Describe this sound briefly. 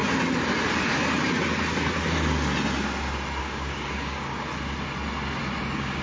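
Express train passing at speed close by, coaches rushing past with wheels clattering over rail joints.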